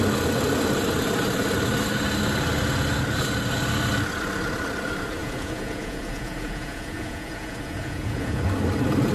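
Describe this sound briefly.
Small benchtop metal lathe running, turning a square wooden block while a tool bit cuts a round recess into its face.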